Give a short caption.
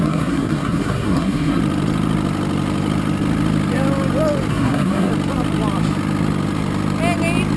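Boat motor running steadily with a low, even drone.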